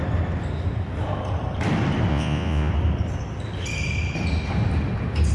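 Futsal game on a wooden sports-hall floor: ball kicks and players' footsteps echoing in the hall, with a few sharp knocks, and players' voices calling.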